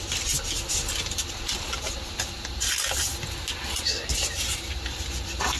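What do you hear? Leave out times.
Pokémon trading cards being slid into plastic card sleeves and laid down: faint, scattered rustles and light clicks, with two low knocks on the table.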